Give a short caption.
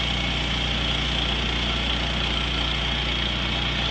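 The gas engine of a Woodland Mills HM126 portable bandsaw sawmill running steadily while its band blade cuts through a log.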